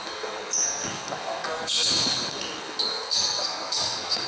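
Pickup basketball on an indoor hardwood court: sneakers giving a string of short, high squeaks as players cut and stop, with a basketball bouncing.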